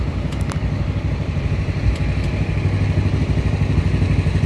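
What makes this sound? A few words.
engine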